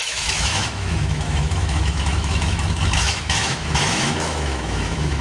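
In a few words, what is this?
pickup truck engine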